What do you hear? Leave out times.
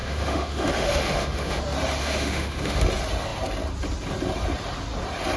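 Plastering trowel scraping and rubbing cement plaster over a concrete column.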